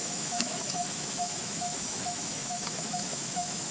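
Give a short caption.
Outdoor ambience.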